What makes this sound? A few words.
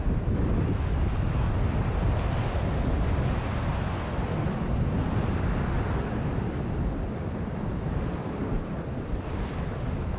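ocean waves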